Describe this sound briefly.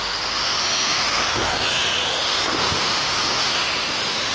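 Several Tamiya TT-01 electric radio-controlled touring cars racing, their motors and gears whining and rising and falling in pitch as they speed up and brake, with a few sharp knocks along the way.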